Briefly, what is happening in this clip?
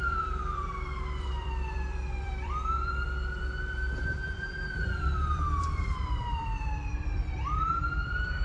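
Police siren on a slow wail: the pitch jumps up, holds.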